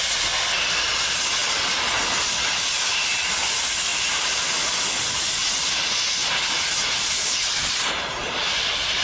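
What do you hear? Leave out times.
Oxy-fuel cutting torch cutting through thick steel, a steady loud hiss of the oxygen jet blowing through the molten cut.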